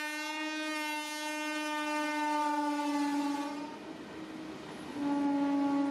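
Horn of a WAG5 electric freight locomotive sounding one long blast that drops slightly in pitch near its end and stops about three and a half seconds in. A second long blast starts about a second later.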